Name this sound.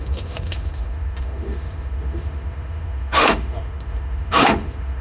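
door lock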